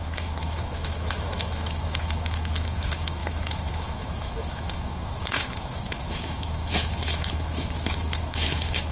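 A small fire crackling and popping, with scattered sharp snaps and one louder pop about five seconds in, over a steady low hum.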